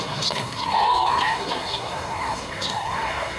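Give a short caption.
A flock of common cranes calling.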